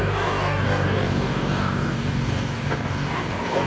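A steady low engine drone, like a small motor running without change.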